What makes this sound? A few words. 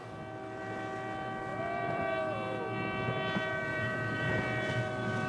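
boat engine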